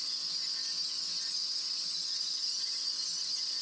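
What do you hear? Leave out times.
Pressure washer wand spraying water onto concrete pavers, a steady loud high-pitched hiss with a faint steady hum underneath.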